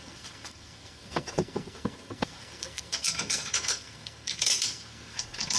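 Parts of a 3D printer's aluminium-extrusion frame being handled and fitted together: a quick run of knocks and clicks, then crinkling bursts from a small plastic parts bag.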